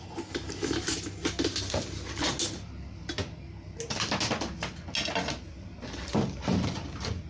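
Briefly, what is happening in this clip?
Red-handled combination pliers cutting and working wires loose from a computer power supply: a few sharp snaps spread through, with bouts of clicking and rustling of the wire bundle in between.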